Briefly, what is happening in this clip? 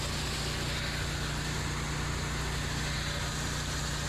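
Water spraying from a fire hose nozzle onto the hot metal engine panel of a burned skid steer, a steady hiss, over the steady low drone of an engine running.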